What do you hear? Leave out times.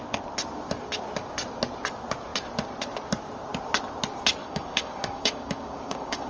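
A soccer ball juggled on the foot.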